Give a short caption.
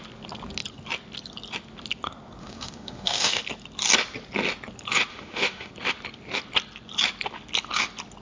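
Close-miked eating of cheese-covered fries and a cheeseburger: steady chewing and biting, with many short, wet mouth clicks and crunches.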